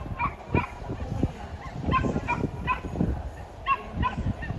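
A bird calling over and over: short pitched calls in loose groups of three or four, over a low rumble.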